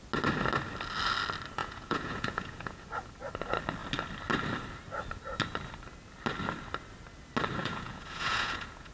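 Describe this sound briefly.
Aerial fireworks bursting.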